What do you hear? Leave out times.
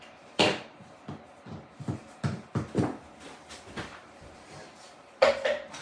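A few light knocks and taps from things handled on a tabletop, a hot glue gun among them set down on the mat, after a near-quiet start.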